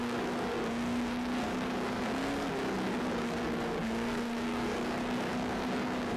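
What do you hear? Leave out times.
Traxxas Slash 2WD RC truck's electric motor and drivetrain whining at a steady pitch as it drives, heard from its on-board camera over a constant noisy rush.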